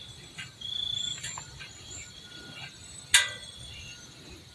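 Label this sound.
outdoor ambience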